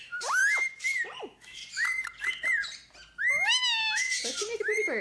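Pet parrots, an Indian ringneck parakeet and a cockatiel, chattering in quick high chirps and squawks, many short notes that arch up and down, with a lower, voice-like stretch near the end.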